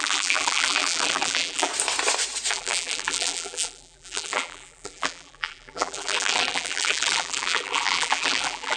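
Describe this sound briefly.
Paper rustling and crinkling as a folded letter is handled and unfolded. It comes in two spells.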